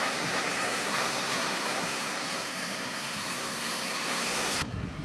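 Small sidewalk-clearing tractor with a spinning front attachment churning through snow: a loud, even hiss that cuts off abruptly near the end, giving way to a low street rumble.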